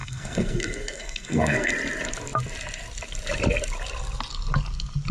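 Water splashing and sloshing, with a few sharp knocks.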